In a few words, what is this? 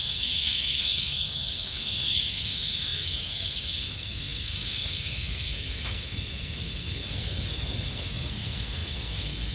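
hiss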